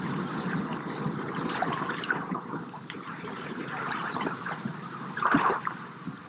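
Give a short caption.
Geese honking.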